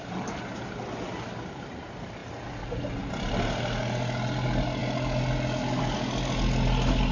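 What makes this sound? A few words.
boat engine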